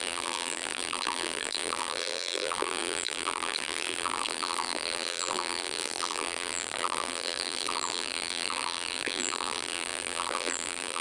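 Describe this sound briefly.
Close-up eating sounds of a person eating rice and eel curry by hand: sharp mouth clicks and smacks while chewing. Behind them runs a steady background of high chirping.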